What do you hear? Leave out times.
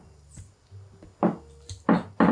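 Gloved hands pressing sticky rice over a seaweed sheet, making soft squishing sounds. Later come a few sharp handling sounds as fillings are picked up and laid on the rice.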